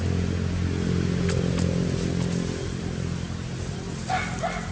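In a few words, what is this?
engine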